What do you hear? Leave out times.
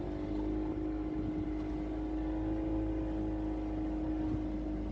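Boat engine running steadily at cruising speed.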